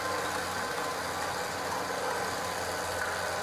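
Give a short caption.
Old farm tractor's engine running steadily under load during a deadweight pull.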